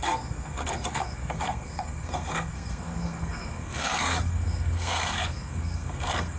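Pocket knife blade scraping along the cut edge of an extruded plastic sheet panel, deburring it. A quick series of short scrapes comes first, then a few longer strokes about halfway through.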